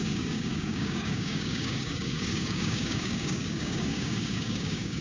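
Double-stack container freight train rolling past: a steady low rumble of wheels on rail, with a few faint clicks.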